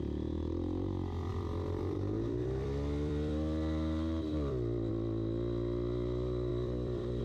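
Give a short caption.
Dirt bike engine heard close up from on board while riding.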